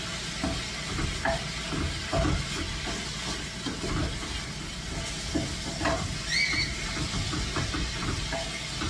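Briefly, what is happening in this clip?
Food sizzling steadily in a stainless steel pan on the stove while it is stirred, with the utensil scraping and clicking against the pan.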